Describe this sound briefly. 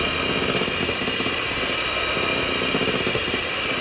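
Electric hand mixer running steadily, its beaters whipping egg whites into meringue in a glass bowl.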